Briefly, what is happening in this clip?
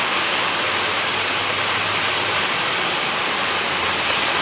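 Heavy downpour with gusty wind: a loud, steady rushing of rain that swells briefly a few times.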